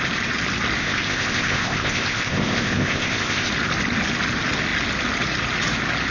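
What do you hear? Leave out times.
Steady trickling, running water.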